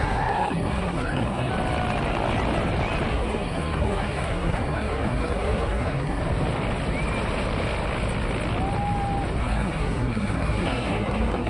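Mi-17 military transport helicopter lifting off and climbing away, its rotor and turbine engines running loud and steady.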